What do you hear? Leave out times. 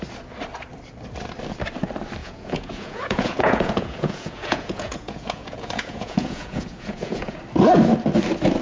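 Handling of a Yeti Panga dry duffel bag: irregular rustling, crinkling and small knocks as its stiff waterproof zipper is pulled open and the coated fabric is handled.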